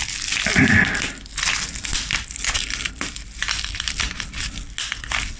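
Crinkling and tearing of wrapping being pulled off a coin capsule by hand, with a couple of sharp clicks along the way.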